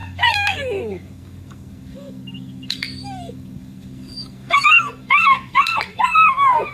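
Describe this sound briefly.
Eight-week-old puppy whining: a quick run of about five high cries, each falling in pitch.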